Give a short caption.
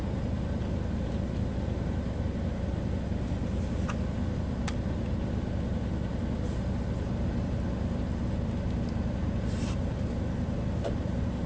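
Motorhome engine running steadily, heard from inside the cab as a low hum.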